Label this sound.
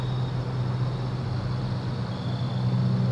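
engine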